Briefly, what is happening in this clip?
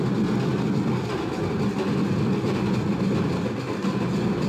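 Loud, dense din of a packed crowd, heard as a steady low rumble without clear voices or a beat.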